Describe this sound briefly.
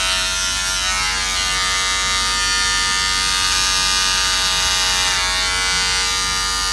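Electric beard trimmer buzzing steadily as it cuts hair on a head, its pitch dipping slightly now and then.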